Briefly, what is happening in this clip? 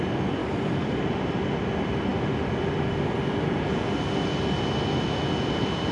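Steady hum and whir of a stopped E7 series Hokuriku Shinkansen's onboard equipment as it stands at the platform.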